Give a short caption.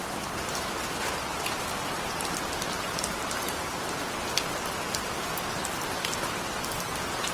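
Steady rain falling, an even wash of noise with scattered sharp drop taps throughout.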